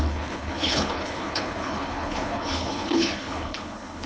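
A hand handling a wooden nest box inside a wire cage: small wooden knocks and rubbing, with one sharp knock about three seconds in.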